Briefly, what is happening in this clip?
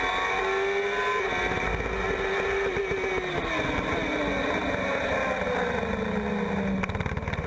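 A Formula 1000 car's 1000 cc motorcycle engine screaming at high revs, heard onboard. Its pitch climbs under acceleration and drops away with the downshifts under braking.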